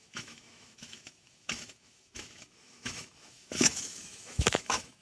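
Footsteps crunching on dry leaves and debris, about one step every two-thirds of a second, the loudest steps near the end.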